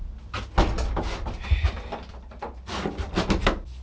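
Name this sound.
door latch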